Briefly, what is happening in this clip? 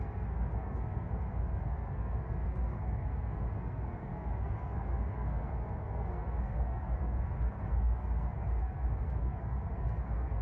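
Steady low rumble and rushing noise of a Shinkansen bullet train running through the Seikan undersea tunnel, heard inside the passenger cabin.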